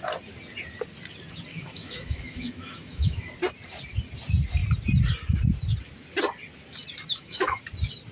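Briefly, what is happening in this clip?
Small birds chirping in a quick, repeated series of short high chirps.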